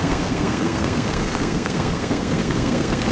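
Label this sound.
rain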